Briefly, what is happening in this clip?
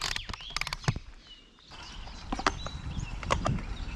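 Irregular sharp clicks and knocks.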